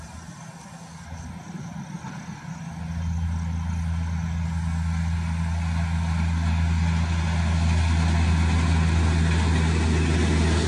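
Passenger train passing, hauled by a WAP-7 electric locomotive: a steady low hum that grows much louder about two and a half seconds in, with the rolling noise of the coaches building toward the end.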